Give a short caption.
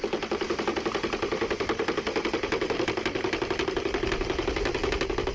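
iRobot Looj 330 gutter-cleaning robot running in a house gutter, its motor-driven auger turning and giving a loud, fast rattle. A few short bursts come first.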